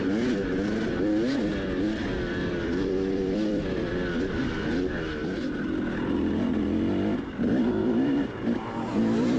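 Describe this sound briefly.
Dirt bike engine running hard, its pitch climbing and dropping again and again as the throttle is opened and closed.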